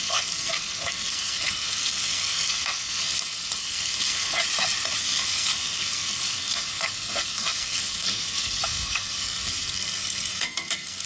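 Spaghetti sizzling in hot olive oil and garlic in a metal frying pan, with a metal spoon clicking and scraping against the pan as it is stirred; a sharper clink about ten seconds in.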